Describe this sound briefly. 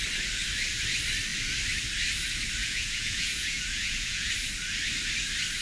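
Insects chirping, a steady high haze with faint rapid repeating pulses, over a low rumble.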